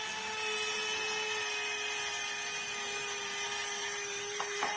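Two small electric cooling fans in the radiator section of a handmade model diesel locomotive, running with a steady, even whine. A couple of faint ticks come near the end.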